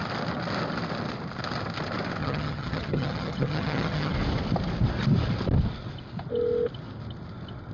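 Wind-driven rain lashing a vehicle, heard from inside, with wind buffeting the microphone and several low thumps in the middle. Near the end the noise drops and a short single-tone beep sounds.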